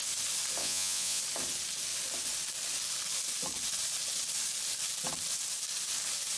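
Sliced onions sizzling in oil in a frying pan as they are stirred, the steady sizzle broken by a few faint strokes of the stirring utensil against the pan.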